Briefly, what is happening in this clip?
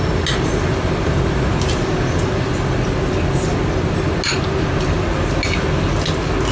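Cutlery clinking against a dish now and then during a meal: a handful of short, scattered clicks.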